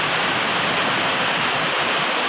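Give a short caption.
Loud, steady rushing noise with no separate events in it, resembling falling water.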